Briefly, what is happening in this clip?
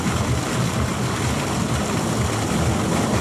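Fountain water pouring from a jet and splashing into its basin: a steady rushing, splashing noise.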